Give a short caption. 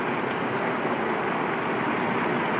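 Steady, even background noise of a large, nearly empty indoor mall concourse, with no distinct events.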